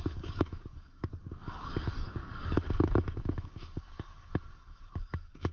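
Skis running over firm, tracked snow: edges scraping, with many irregular knocks and a steady low rumble.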